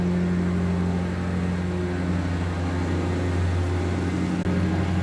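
Engine-driven vibratory plate compactor running steadily, tamping a floor of crushed-stone screenings; an even, loud engine-and-plate drone.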